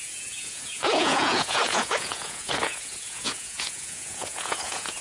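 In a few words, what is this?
tent fabric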